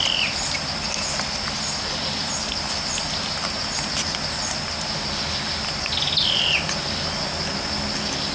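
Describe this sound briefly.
Forest ambience.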